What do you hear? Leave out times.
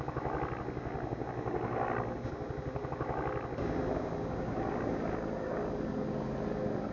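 Helicopter flying overhead, its rotor beating fast and even.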